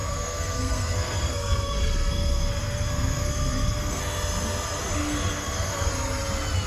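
Steady machine drone on a fishing boat at sea: a low rumble with several steady whining tones above it that dip slightly in pitch a few times.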